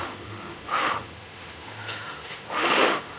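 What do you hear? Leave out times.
Four short puffs of breath blown onto wet acrylic paint on a canvas to push the paint into place. The first puff is the longest, and the last two come close together.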